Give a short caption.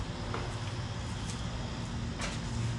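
Steady low hum of a car repair shop.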